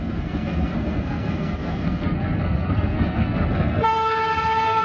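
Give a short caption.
Twin ALCO WDG-3A diesel locomotives hauling a BCNA covered-wagon freight train, the engine rumble growing louder as they approach.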